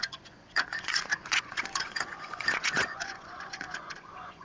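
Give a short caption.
Irregular sharp clicks and taps from a caged spotted dove moving about against the camera and the bamboo cage, its beak and feet knocking on the lens, bars and seed cups, with bursts of several taps in quick succession.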